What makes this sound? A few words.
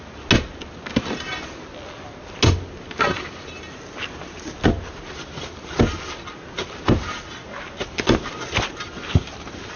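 chainsaw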